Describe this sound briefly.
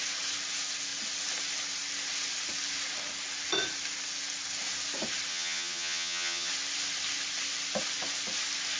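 Sliced cabbage, carrots, bell peppers and green beans sizzling as they stir-fry in a nonstick frying pan, turned with a wooden spatula. A few sharp clicks of the spatula against the pan.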